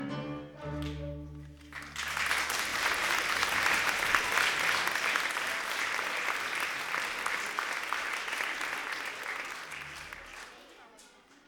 Altes Gymnasium, Oldenburg, Deutschland - pupil string concert
string concert of 5th class, most of them play an instrument only since a few months, but enjoy it quite a lot
(Sony PCM D50, Primo Em172)